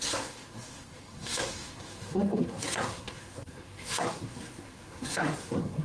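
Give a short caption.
Kitchen knives chopping on wooden chopping boards.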